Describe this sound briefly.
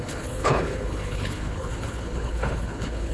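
Liebherr road-rail excavator's engine running steadily while its grab works pine brush.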